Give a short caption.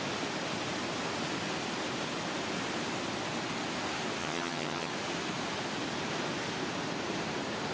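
Whitewater rapids rushing through a rocky canyon below.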